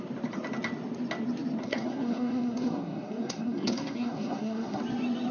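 A few sharp, irregular metal clicks of hand tools and parts at the steering knuckle and hub as a new front wheel bearing is fitted, over a steady low hum.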